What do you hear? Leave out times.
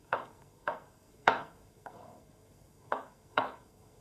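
Kitchen knife slicing garlic cloves on a wooden cutting board.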